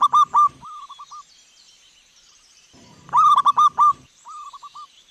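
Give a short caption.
Zebra dove (perkutut) cooing.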